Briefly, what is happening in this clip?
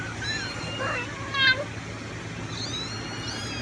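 Young kittens mewing.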